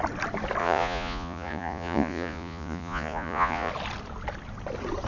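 Kayak paddle strokes: the blades dip and splash in the water, with drips and water washing along the hull in an irregular rhythm of strokes.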